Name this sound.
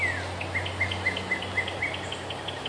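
songbird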